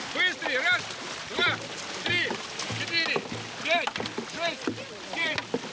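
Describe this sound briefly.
Dragon boat crew paddling.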